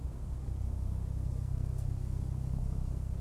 Tempelhofer Feld, Berlin - wind in birch tree, helicopter
wind in the birch tree, traffic hum, a helicopter.
(SD702, SL502 ORTF)
Deutschland, 25 October 2019, ~17:00